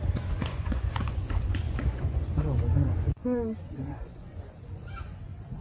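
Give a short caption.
Steady high-pitched insect drone in tropical forest, over a low rumble of wind and handling on the microphone.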